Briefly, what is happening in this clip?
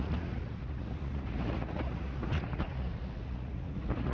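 Heavy wind buffeting the microphone on a Searider rigid inflatable boat running at speed through choppy sea, with bursts of spray and splashing as the hull meets the waves.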